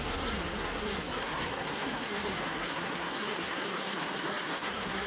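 Steady rush of water pouring out of a culvert pipe into a canal, an even hiss with no pauses.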